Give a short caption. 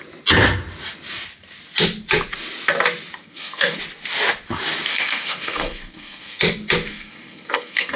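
Click-type torque wrench ratcheting and clicking over on the flywheel bolts as they are tightened to 44 Nm: a run of sharp metallic clicks in irregular clusters.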